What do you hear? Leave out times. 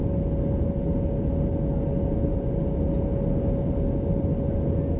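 Steady cabin noise inside an Airbus A319 airliner in flight: a constant rumble of engines and airflow, with a steady high hum running through it.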